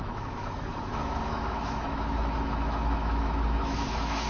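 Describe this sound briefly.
Milling machine running.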